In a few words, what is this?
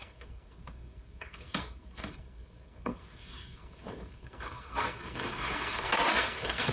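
wallpaper sheet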